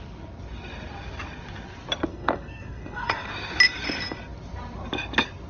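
Tableware clinking: chopsticks and a serving spoon knocking against ceramic plates and a rice bowl, a handful of sharp clinks from about one and a half seconds in.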